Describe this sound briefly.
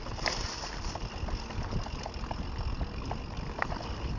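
Mountain bike descending a dirt singletrack: the tyres rumble steadily over the dirt and rocks while the bike rattles and clicks many times over the bumps.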